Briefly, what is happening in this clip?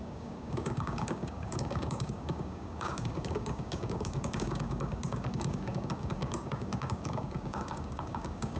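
Typing on a laptop keyboard.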